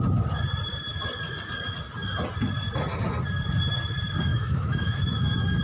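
Passenger train coaches rolling slowly on the track as the train picks up speed to around 10–20 km/h, a low rumble of wheels that grows louder, with thin steady high-pitched tones over it.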